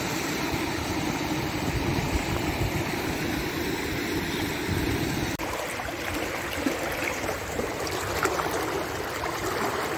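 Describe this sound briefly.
Muddy flash floodwater rushing down a desert gravel wash, churning over stones in a steady flowing rush.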